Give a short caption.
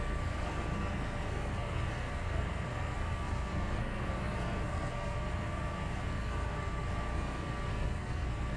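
A boat's engine running steadily under way: a constant low rumble with a faint steady whine above it.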